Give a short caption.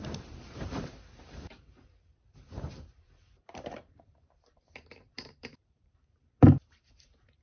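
Handling noises.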